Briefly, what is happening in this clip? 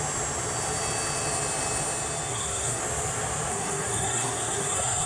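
A rotary tool's small burr grinding lines into sterling silver while a bench dust collector runs, making a continuous, even mechanical whir.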